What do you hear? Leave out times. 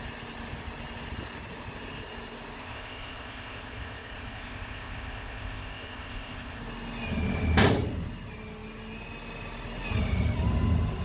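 Diesel engine of an Isuzu FTR hook-lift truck running steadily with a constant hum while its Palfinger hook lift's hydraulics drag a steel roll-off dumpster off a flatbed trailer.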